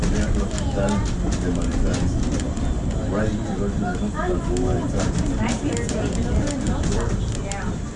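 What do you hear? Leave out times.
Duquesne Incline funicular car riding up its steep rail track, heard from inside the car: a steady low rumble with frequent sharp clicks and rattles.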